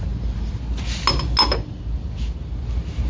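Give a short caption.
Steel hand tools and a large socket clinking against a pinion flange and nut.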